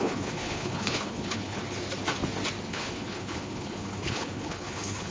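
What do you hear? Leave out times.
Automated coat hanger production line machinery running: a steady machine hum with irregular clicks and clacks of moving parts.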